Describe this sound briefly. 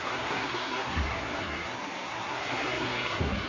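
Shark Navigator Lift-Away Deluxe upright vacuum running steadily on a rug.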